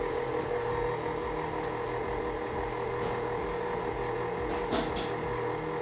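Electric stand mixer running steadily on its lowest speed, a constant motor hum, while it creams cream cheese, butter and confectioner's sugar.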